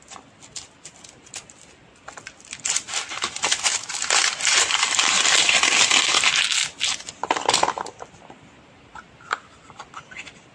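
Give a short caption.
Foil wrapping of a Kinder Surprise chocolate egg crinkling and tearing as fingers peel it off, in three long bouts, with scattered sharp clicks between them.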